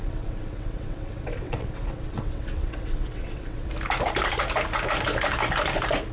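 A bottle of PR48 resin shaken hard for about two seconds, the liquid sloshing in rapid strokes, after a few scattered handling clicks.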